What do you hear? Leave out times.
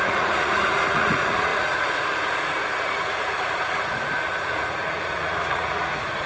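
Kubota M6040SU tractor's four-cylinder diesel engine working hard under load as it pulls a disc plough through the soil.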